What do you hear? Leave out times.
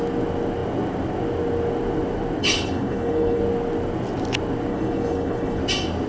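Dover hydraulic elevator car travelling upward: a steady running hum with a faint steady whine.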